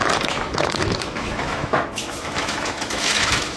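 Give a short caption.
Plastic bag of dry cat treats crinkling and rustling in irregular bursts, while the treats are scattered onto a tiled floor.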